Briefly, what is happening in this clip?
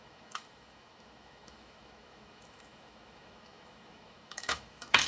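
Small clicks of steel tweezers and tiny RC-car parts being handled on a cutting mat.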